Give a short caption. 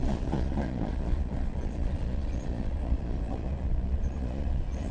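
Freight cars of a passing freight train rolling by at close range: a steady rumble of steel wheels on rail with clickety-clack over the rail joints.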